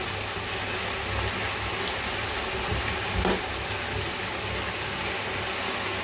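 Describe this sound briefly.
Minced meat, paprika and onion sizzling steadily in a frying pan over high heat. A few sharp knocks stand out.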